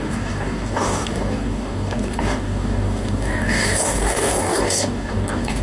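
A person slurping instant noodles off a plastic fork: one noisy slurp about three and a half seconds in that lasts about a second, with quiet chewing and a few small clicks around it.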